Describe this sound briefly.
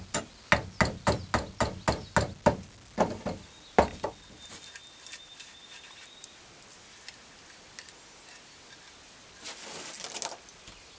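Side axe hewing a wooden scythe-snath grip on a wooden sawhorse.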